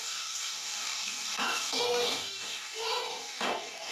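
Steel ladle stirring fried chicken pieces into onions and peppers in a non-stick kadai, over a steady low sizzle. Several sharp clinks of metal on the pan, the loudest about one and a half and two seconds in and again near the end.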